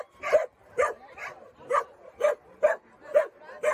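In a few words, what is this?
dog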